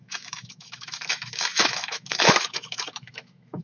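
A foil trading-card pack wrapper being torn open and crinkled by gloved hands: a dense run of crackling and crinkling, with the loudest snaps about one and a half and two and a half seconds in.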